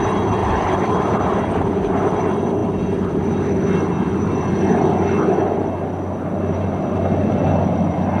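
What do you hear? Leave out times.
Alouette III turbine helicopter running as it lifts off and flies, a steady turbine whine over the beat of the rotor.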